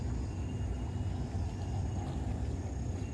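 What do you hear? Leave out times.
Steady low rumble of outdoor ambience on a riverbank, with wind on the microphone over the wash of a wide, flowing river.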